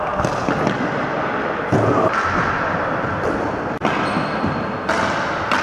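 Ball hockey play on a gym floor: about six sharp knocks of sticks and the plastic ball against sticks, goalie pads and the hardwood, each ringing briefly in the hall over a steady background of echoing gym noise.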